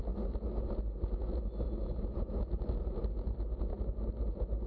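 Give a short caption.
Steady wind rumble and road noise from riding at racing speed, the wind buffeting the microphone, with no let-up or change.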